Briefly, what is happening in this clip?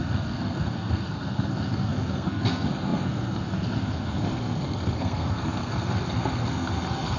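Small diesel locomotive of a narrow-gauge sugar-cane railway, running as it pulls empty cane wagons toward the listener. It grows steadily louder as it comes closer.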